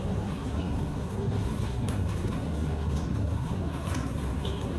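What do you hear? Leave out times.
Raindrops dripping into a basement: many small, irregular drips over a steady low rumble.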